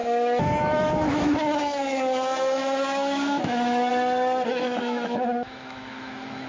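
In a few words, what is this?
race car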